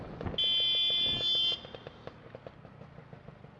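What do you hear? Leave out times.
Motor scooter running through traffic.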